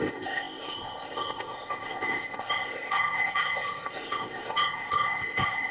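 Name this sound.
cowbell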